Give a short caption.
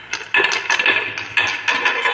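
Glass marbles rolling down a HABA wooden spiral track and along wavy wooden chutes, rumbling on the wood and clicking against it and against each other.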